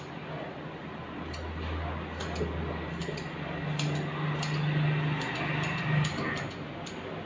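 Steel grooming scissors snipping a puppy's head and ear fur: about fifteen crisp snips in irregular clusters, over a low steady hum.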